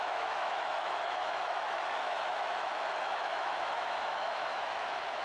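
Stadium crowd noise: a steady wash of many voices from a large football crowd, easing slightly near the end.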